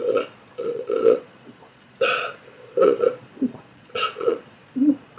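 A person gulping a drink from a cup in a quick run of loud swallows, close to the microphone, roughly two gulps a second.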